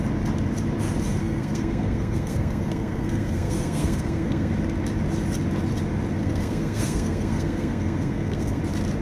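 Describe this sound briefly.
Folded origami paper handled and tucked together: faint scattered rustles and crinkles over a steady background hum.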